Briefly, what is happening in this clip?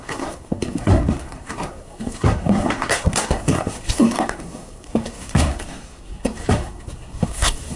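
Repeated irregular thunks of a half-filled plastic water bottle being flipped and landing on a tabletop, mixed with clinks of a fork against a glass bowl.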